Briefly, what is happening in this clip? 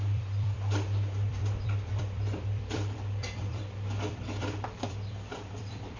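Steady low hum with scattered light clicks and clinks, as of small metal tools and parts being handled on a workbench.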